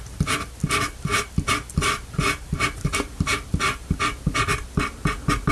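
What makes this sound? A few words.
marker strokes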